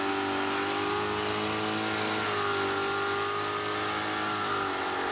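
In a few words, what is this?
motorboat engine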